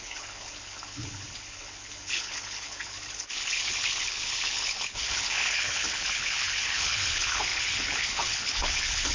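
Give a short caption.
Chicken pieces frying with onions and spices in hot mustard oil in a kadai, sizzling.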